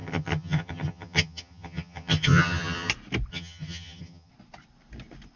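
Plastic dashboard trim on a 2020 Subaru Forester being pried with a plastic pry tool, making a run of small clicks and creaks as the panel's retaining clips strain. There is a brief scraping rustle about two seconds in.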